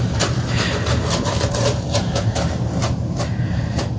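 Adhesive mesh stencil transfer being peeled off a sign board: faint, irregular crackling and rustling as the sticky screen lifts away.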